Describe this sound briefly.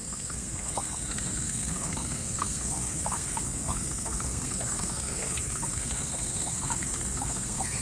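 River water lapping and trickling close by.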